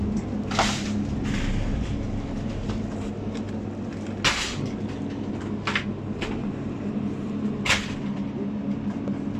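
Supermarket aisle ambience: a steady low machine hum with about five sharp knocks and clatters spread through it.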